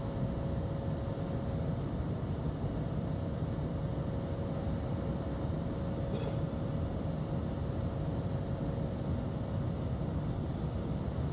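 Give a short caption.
Airbus A320 cabin noise in flight after take-off, heard from a window seat over the wing: a loud, steady rush of jet engine and airflow, with a steady hum running through it.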